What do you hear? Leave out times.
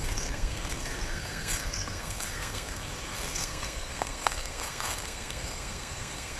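Tropical forest ambience: insects keep up a steady high-pitched drone while birds give short chirps and whistles.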